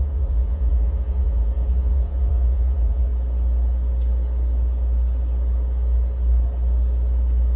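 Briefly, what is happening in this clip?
Steady low hum and rumble of background noise, with a couple of faint clicks.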